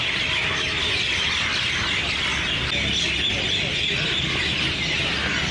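Many birds chirping together in a dense, steady chorus of high twittering, over a low background rumble.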